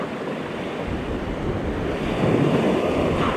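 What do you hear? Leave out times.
Small waves breaking and washing up a pebbly beach.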